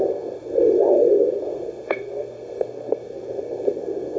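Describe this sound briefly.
Handheld pocket fetal Doppler's loudspeaker giving a rising-and-falling whooshing noise as its probe is moved over the lower belly, searching for the fetal heartbeat after picking up the mother's own.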